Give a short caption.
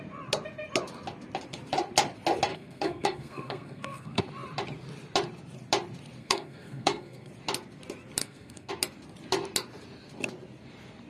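Sharp metallic clicks and taps of hand tools working on a three-phase tower AC's outdoor unit.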